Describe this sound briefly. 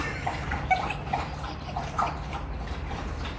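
Dog bounding around on a hardwood floor.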